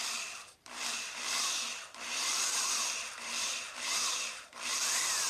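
DeWalt DW100 power drill boring through the metal terminal legs of a bridge rectifier, opening the little divots into holes. It runs in about six short bursts, its pitch rising and falling with each.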